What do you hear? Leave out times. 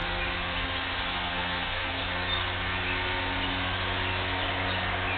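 Steady electrical hum made of several steady tones over faint hiss.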